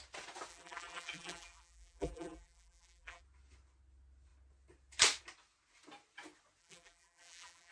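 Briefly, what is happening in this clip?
Paper rustling and crinkling as it is handled and pushed into the gaps between ceiling OSB boards.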